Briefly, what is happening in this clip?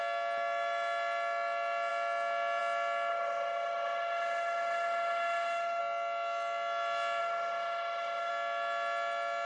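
Federal Signal 3T22B tornado siren sounding its steady Alert signal during a test: a loud, held chord of several tones that neither rises nor falls, its loudness swelling and fading slightly.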